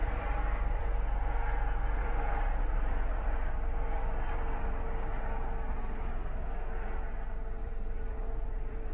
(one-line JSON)
{"title": "Negast forest, Waldteich, Pond, Rügen - Propellerplane passes over", "date": "2021-08-08 21:18:00", "description": "Small propelled aircraft on a late summer evening", "latitude": "54.38", "longitude": "13.28", "altitude": "3", "timezone": "Europe/Berlin"}